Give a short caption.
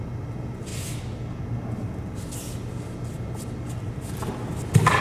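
Soft swishes and rustles of a kama-versus-staff karate weapons demonstration.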